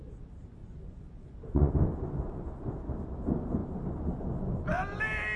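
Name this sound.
thunder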